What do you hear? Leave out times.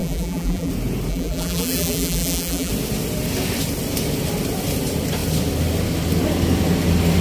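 Salmon fillets sizzling on a hot charcoal grill as they are laid on with metal tongs.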